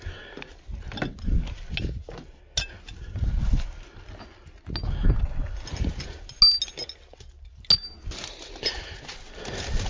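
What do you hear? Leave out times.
Rustling and crackling of dry brush with scattered knocks, clinks and low thumps as gloved hands and gear work against the body of an overturned SUV.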